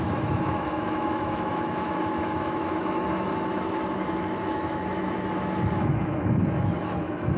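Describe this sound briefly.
Sur-Ron electric dirt bike's motor and drivetrain whining steadily while cruising, over wind and tyre noise.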